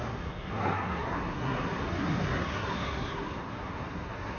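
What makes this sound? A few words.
traffic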